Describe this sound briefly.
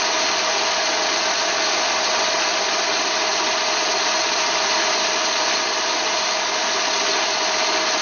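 Chinese mini lathe running and taking a turning cut on the front diameter of a workpiece: a steady motor whine with the noise of the cutting tool on the metal.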